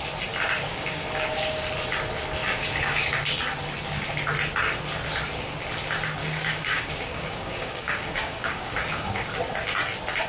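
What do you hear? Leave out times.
Heavy rain falling steadily, with many close drips and splashes landing irregularly over the even hiss.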